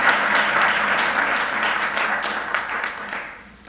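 Audience applauding, the clapping fading out after about three and a half seconds.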